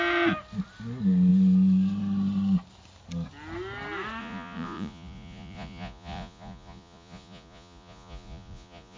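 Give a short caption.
British White cows mooing again and again, several long calls rising and falling and often overlapping: the herd riled up over an old cow hide hung on the hay ring.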